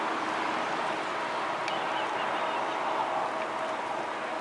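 Loaded iron-ore freight train passing at a distance: a steady rolling noise with a faint even hum.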